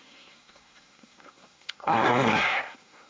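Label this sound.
cicada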